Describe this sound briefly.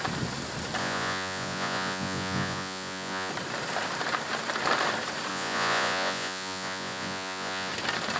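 Heavy rain of a violent thunderstorm falling steadily.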